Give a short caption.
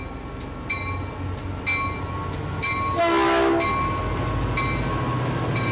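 Caltrain EMD F40PH diesel locomotive rolling past with a bilevel train.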